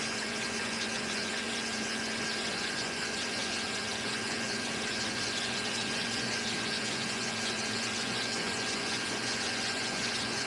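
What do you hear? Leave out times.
Small electric motor running steadily, belt-driving a miniature grain mill that is grinding wheat into flour: an even hum with a thin high whine.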